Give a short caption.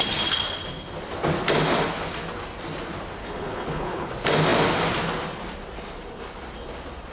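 Glassware clinking and clattering in three sudden bursts, each ringing briefly.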